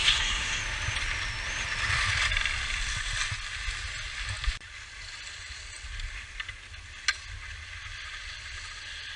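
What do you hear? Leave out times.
Skis sliding and scraping over packed snow, with wind buffeting the microphone.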